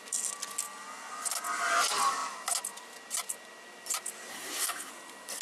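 Small metal screws clinking and clicking as they are handled, about a dozen sharp, irregular clicks.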